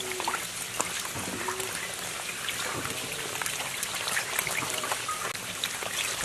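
Live climbing perch crowded in a shallow tub of water, wriggling and flapping against each other, making many small irregular wet slaps, splashes and drips.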